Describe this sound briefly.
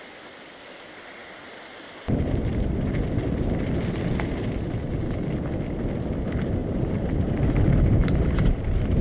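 Wind buffeting a mountain bike's camera microphone together with tyre rumble on a dirt track at speed.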